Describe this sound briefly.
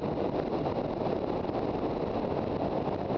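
Wind buffeting the microphone of a moving motorcycle, with the steady note of the Yamaha TZR250's two-stroke engine underneath, cruising at a nearly constant speed with only slight changes in pitch.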